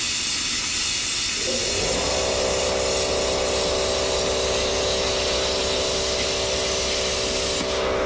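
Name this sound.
plasma cutter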